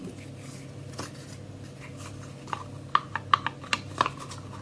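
Mostly quiet room tone, then from about halfway through a quick run of light clicks and taps as a glue stick is picked up and uncapped.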